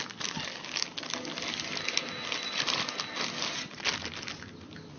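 Crinkling of a clear plastic wrapper handled close to the microphone: irregular crackles, easing off near the end.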